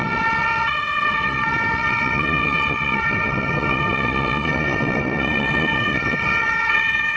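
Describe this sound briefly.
Several German two-tone emergency-vehicle sirens (Martinshorn) from fire and rescue vehicles sound at once, each stepping between a high and a low note, out of step with one another.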